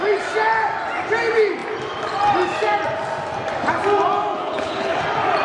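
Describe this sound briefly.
A basketball bouncing on a hardwood gym floor as players dribble, over a steady background of spectators' and players' voices echoing in a large hall.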